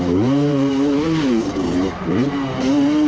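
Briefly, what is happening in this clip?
Honda CR250 two-stroke motocross engine under hard throttle.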